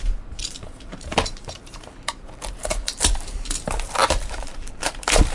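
Clear plastic shrink wrap crinkling and tearing as it is pulled off a trading-card hobby box, in a run of sharp, irregular crackles, the loudest about five seconds in.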